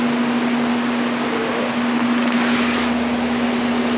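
Steady mechanical hum with a constant low tone over an even hiss, as from running ventilation or refrigeration machinery.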